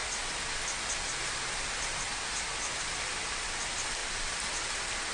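Steady hiss of heavy rain, with faint scattered light ticks of a felt-tip marker drawing on paper.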